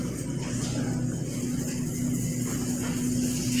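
Steady low hum of a big store's background noise, with a constant low tone running under it.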